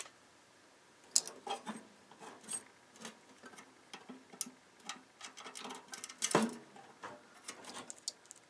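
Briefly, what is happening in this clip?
Scattered small clicks and rattles of wire connectors and metal parts being handled at a microwave oven's magnetron terminals.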